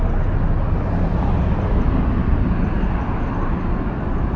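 Outdoor city street ambience: a steady low rumble with no single sound standing out.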